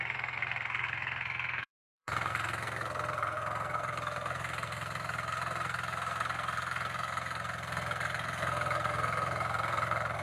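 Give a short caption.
Diesel power weeder's small engine running steadily as its tines work the weedy soil between shrub rows.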